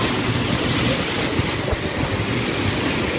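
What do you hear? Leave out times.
Typhoon-force wind rushing in gusts with heavy rain and buffeting the microphone.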